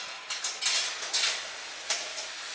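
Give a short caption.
Balls rolling and clattering along the welded metal wire tracks of a large kinetic ball-run sculpture.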